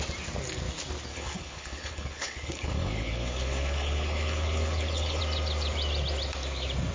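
A songbird singing a rapid trill, twice, over a low droning hum that sets in about two and a half seconds in and fades out near the end, with a couple of sharp clicks.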